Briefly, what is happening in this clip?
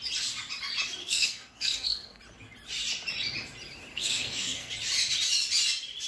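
Budgerigar nestlings calling: repeated harsh, raspy squawking chirps in quick bursts.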